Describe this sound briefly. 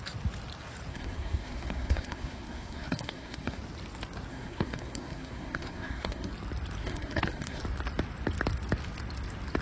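Light rain falling into shallow floodwater.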